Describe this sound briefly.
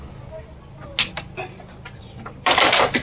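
A long knife cutting and scraping through pig hide on a bamboo platform: a few light clicks.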